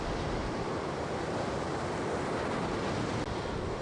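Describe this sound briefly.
Ocean surf breaking on a beach, a continuous rush of waves with wind on the microphone.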